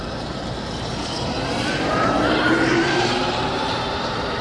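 Electric motorcycle's QS Motor 138 3000 W mid-drive motor whining as the bike accelerates past, the whine rising in pitch and loudest about halfway through, then fading as it rides away.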